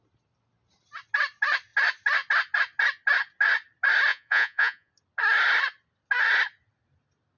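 Red junglefowl cackling: about a dozen short, loud calls in quick succession, then two longer calls.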